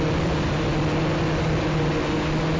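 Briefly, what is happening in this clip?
Small drone's electric motors and propellers humming steadily over a broad rushing hiss, loud at close range.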